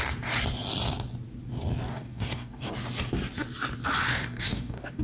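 Pages of a picture book being turned by hand: faint rustling and flicking of paper, in a series of short swishes and clicks.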